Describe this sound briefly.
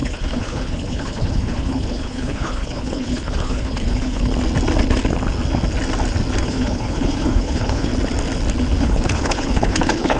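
Radon Swoop 170 full-suspension enduro mountain bike riding fast down a dirt flow trail: a steady rush of wind on the microphone and tyres rolling over the dirt, with knocks and rattles as the bike hits bumps.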